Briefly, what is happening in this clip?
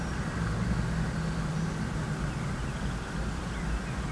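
Steady low engine drone over a low rumble.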